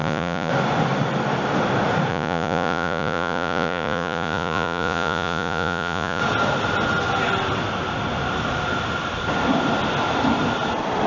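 Frankfurt U-Bahn U5 light-rail train running along an underground platform: a loud, steady rumble of wheels on rail with a high, steady whine over it. The sound changes about nine and a half seconds in.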